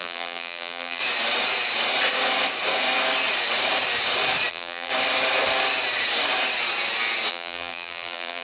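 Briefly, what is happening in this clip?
Angle grinder grinding leftover bits off a steel exhaust pipe, running continuously with a steady whine from the disc and motor.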